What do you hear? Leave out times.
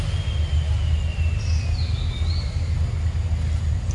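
Outdoor forest ambience.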